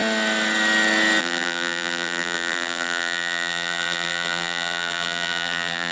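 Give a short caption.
Radio-controlled scale model helicopters in flight: the steady drone of engine and rotors, with a thin high whine over it and a pitch that slides up and down as they pass.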